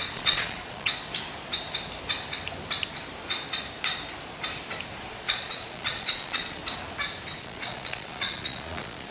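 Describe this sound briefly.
Ducklings peeping softly.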